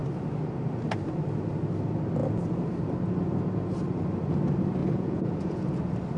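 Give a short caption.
Nissan Patrol's 5.6-litre V8 petrol engine running at low speed, heard from inside the cabin, its note rising and falling with the throttle as the SUV drives over a dirt track.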